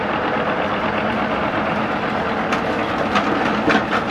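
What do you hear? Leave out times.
ILIFE A6 robot vacuum running, its suction motor and brushes making a steady whir, as it drives back onto its charging dock.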